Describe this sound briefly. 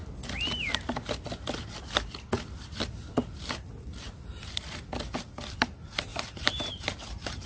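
Bow drill being worked by hand: the bow sawing back and forth spins a wooden spindle against a log, giving faint, irregular wooden clicks, knocks and rubbing. The spindle is only just starting to turn, still sticking.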